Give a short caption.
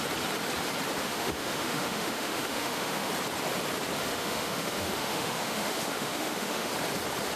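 Steady, even rushing of a stream of running water, with no breaks or changes.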